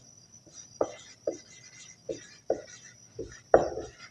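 Marker pen writing on a whiteboard: about seven short, faint strokes as a word is written, the loudest near the end.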